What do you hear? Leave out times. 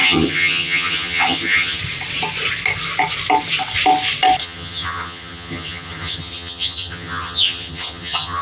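Wooden spatula stirring and scraping vegetables frying in an aluminium pressure cooker.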